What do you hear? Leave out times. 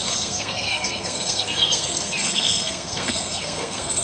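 Outdoor ambience with many small birds chirping over a faint background hiss.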